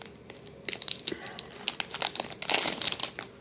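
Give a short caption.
Plastic trading-card sleeves and a rigid card holder being handled, crinkling and clicking in a few short spells.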